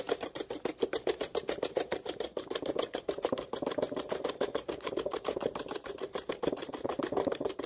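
Wire whisk beating melted butter, sugar and eggs in a stainless steel bowl: fast, even clicking of the wires against the metal bowl, many strokes a second.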